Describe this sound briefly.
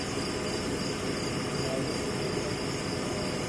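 Steady low background rumble with a thin, high, evenly pulsing trill over it, like crickets.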